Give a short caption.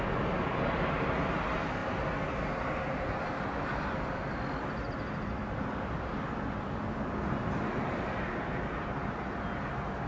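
Jet engine noise from a Boeing 787-9 airliner climbing away after takeoff: a steady, distant rumble and hiss with no rhythm.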